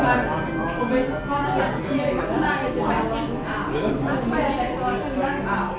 Bochum, Deutschland - zur postkutsche
zur postkutsche, viktoriastr. 16, 44787 bochum